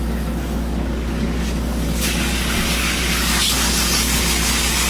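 Boat engine idling, a steady low drone, with water from a deck washdown hose splashing over a fish about midway.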